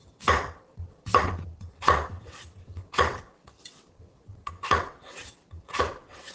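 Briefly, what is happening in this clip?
Kitchen prep sounds.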